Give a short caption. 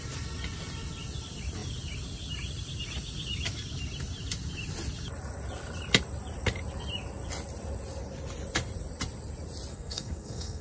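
A steady high insect drone.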